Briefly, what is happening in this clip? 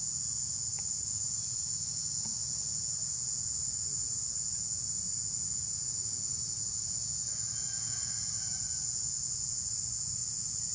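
Loud, steady, high-pitched shrilling of an insect chorus, unbroken throughout.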